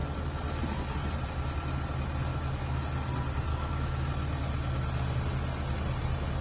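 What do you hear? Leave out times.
Kubota DC-60 combine harvester's diesel engine running steadily as the machine travels on its crawler tracks.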